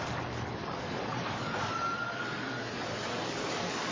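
Steady rushing background noise of a busy commercial kitchen, with equipment and ventilation running. A faint brief whine comes about two seconds in.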